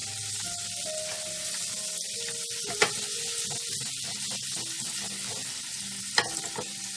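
Fried sweet potato sticks sizzling in a frying pan of bubbling butter and honey as the pan is tossed and stirred, a steady hiss. Two sharp knocks cut through it, about two and a half seconds in and again near the end.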